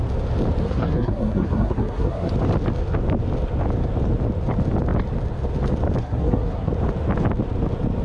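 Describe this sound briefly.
Steady, loud wind buffeting the microphone, with a faint steady hum underneath.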